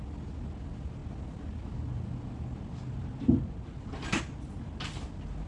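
Wooden cabinet panel being worked loose and pulled free: a single knock a little under three and a half seconds in, then two short scrapes of wood, over a steady low rumble.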